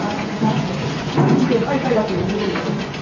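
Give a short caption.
Milky rice slurry pouring in a steady stream from a large metal bowl into a cooking pot, with voices chattering over it.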